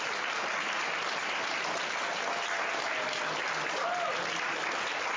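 A roomful of guests applauding steadily, with a voice or two calling out partway through.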